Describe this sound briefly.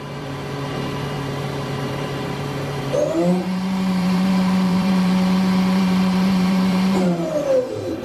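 Haas VF-6SS 5-axis CNC machining center running with a steady mechanical hum.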